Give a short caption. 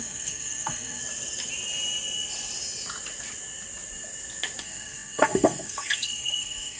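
A steady, high-pitched insect drone.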